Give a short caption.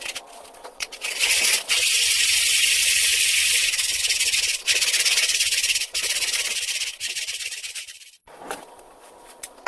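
Sandpaper rubbing on a plywood mug by hand.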